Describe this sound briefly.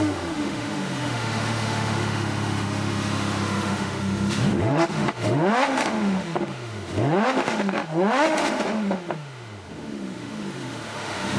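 2015 Lamborghini Huracán LP610-4's 5.2-litre V10 through the optional racing exhaust with the valves open in Sport mode.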